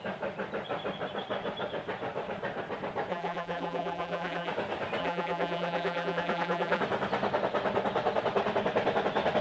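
Narrow-gauge steam locomotive Prince, an 1863 George England engine, working a train of coaches: a quick, steady beat of exhaust chuffs from its chimney that grows louder as it approaches.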